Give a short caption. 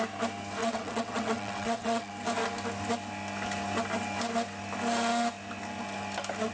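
Electric auger (screw) juicer running with a steady motor hum and frequent crackling clicks as it crushes carrot and apple.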